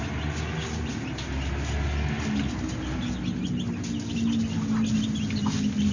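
Chickens clucking and giving short high chirps, over a steady low rumble.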